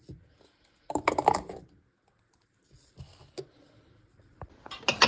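Clicking and clattering as objects are handled: a dense burst about a second in, a few light clicks around the middle, and another sharp burst near the end.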